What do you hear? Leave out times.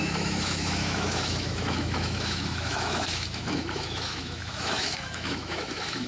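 Water being bailed from a shallow muddy pond with a tin can swung on two ropes.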